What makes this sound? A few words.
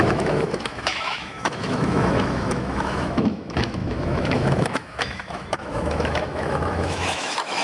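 skateboard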